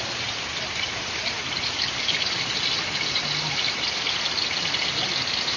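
Hot oil crackling and sizzling in a wok on a portable gas stove, steady and rain-like, a little stronger after the first second or so.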